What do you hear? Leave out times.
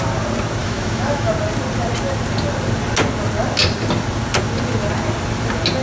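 Scattered sharp clicks and taps of plastic conveyor chain links and a pin being worked into place, over a steady low hum.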